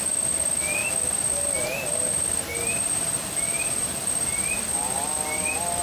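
Outdoor ambience of insects and a bird. An insect shrills in one steady high tone broken by short gaps, and a bird gives a short rising chirp about once a second. Faint wavering lower tones from farther away lie underneath.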